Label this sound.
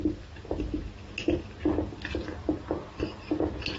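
chewing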